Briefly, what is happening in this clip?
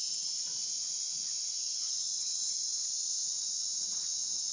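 A steady, high-pitched chorus of insects that runs unbroken, with a few faint clicks.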